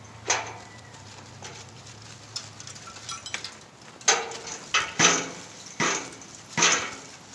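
Metal hay ring panels clanking as they are shifted and knocked together to line up their joints: about six sharp metallic clanks, one near the start and the rest clustered in the second half.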